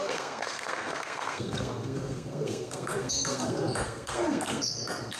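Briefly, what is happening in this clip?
Table tennis rally: the plastic ball clicks off the rackets and the table many times in quick succession, and sports shoes squeak on the hall floor as the players move.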